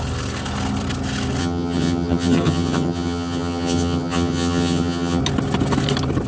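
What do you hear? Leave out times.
Parts-washing machine running with a steady hum, while metal tool parts clink and scrape against each other now and then as they are washed.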